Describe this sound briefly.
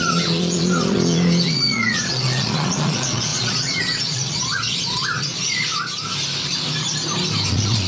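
Many songbirds chattering and whistling over one another in a dense mixed chorus, full of short rising and falling whistled notes, with a steady low hum underneath.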